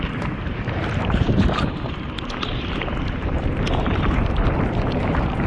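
Wind buffeting the camera's microphone as an enduro mountain bike descends fast on a wet trail, with a steady low rumble from the tyres and frame and many scattered sharp clicks and knocks from the bike rattling over rough ground.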